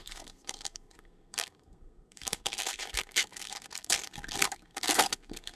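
Trading-card pack wrapper crinkling and rustling in a run of short bursts as it is handled and opened, thicker and louder from about two and a half seconds in.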